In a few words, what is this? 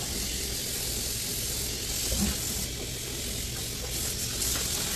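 faucet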